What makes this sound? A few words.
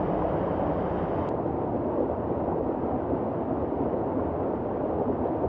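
river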